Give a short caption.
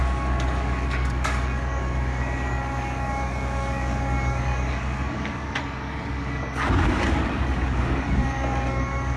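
Scrap-handling machine with an orange-peel grab working: its engine drones steadily with a high whine over it, while scrap metal crashes and clatters several times as loads are dropped into a railway wagon.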